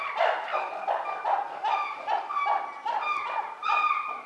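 Chimpanzees hooting in a rapid series, about two to three calls a second, climbing in pitch as the calls build. This is the excited calling of male chimpanzees impatient for their evening feed.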